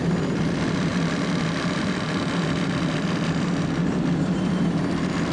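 Heavy road-construction machinery at work laying new asphalt, its engines running with a steady, unbroken mechanical noise over a low hum.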